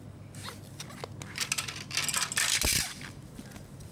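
Plastic LEGO Duplo train-track pieces handled and set down on a tiled floor: scattered light clicks and clatter, with a flurry of knocks in the middle and one louder knock near the end.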